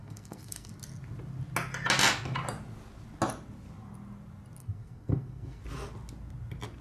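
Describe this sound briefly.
Irregular small clicks and taps of metal tweezers and fingers on a tablet's plastic frame, circuit board and loose parts.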